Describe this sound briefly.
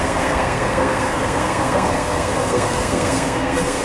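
Running noise inside an Odakyu 5000 series commuter train car: steady wheel-on-rail rumble with some clicking over rail joints.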